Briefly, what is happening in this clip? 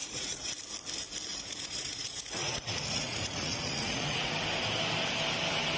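Electric arc welding on a hydraulic cylinder rod end.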